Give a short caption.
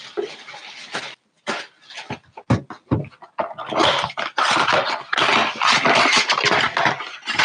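Cardboard blaster box of trading cards being torn open by hand and its foil packs pulled out.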